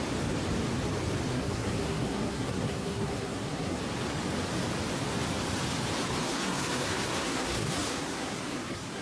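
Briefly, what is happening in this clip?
Ocean surf breaking against a rocky shore: a continuous rushing wash that swells louder several times as waves come in.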